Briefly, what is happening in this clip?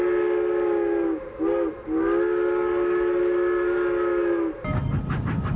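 A train's steady rumbling running noise.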